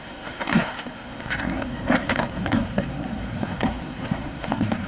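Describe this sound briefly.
Two kittens play-fighting in a cardboard box: irregular scratches, taps and scuffles of their claws and paws on the cardboard and newspaper, over a faint low hum.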